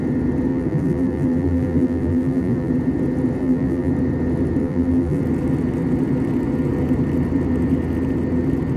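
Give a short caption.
Jet airliner cabin noise in flight: a steady low rush of engines and airflow heard from inside the cabin, with a thin steady whine above it.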